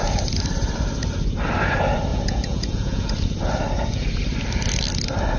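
Fishing reel working while a catfish is played: several short stretches of hissing drag or reeling, about a second apart, over a steady low wind rumble on the microphone.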